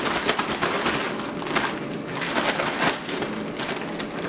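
A bag holding chicken halves in seasoned flour being shaken, rustling and crinkling in quick, uneven strokes as the flour coats the chicken.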